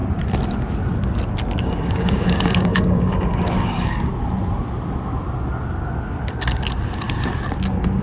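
Fishing reel being cranked, its gears whirring in two spells with scattered sharp clicks.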